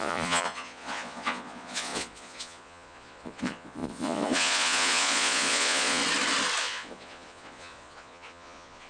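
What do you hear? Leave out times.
Electric drill boring anchor holes into the wall for the air conditioner's outdoor-unit brackets: a long steady run of the motor with a held pitch.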